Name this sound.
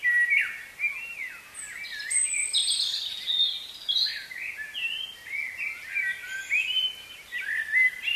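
bird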